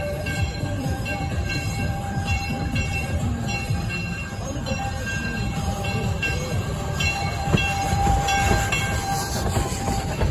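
Narrow-gauge steam locomotive running slowly past with its passenger cars, its bell ringing in a steady rhythm about twice a second over the rumble of the train.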